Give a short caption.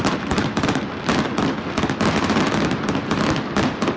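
Aerial fireworks display in a dense barrage: shells bursting in rapid, overlapping bangs and crackles that never let up.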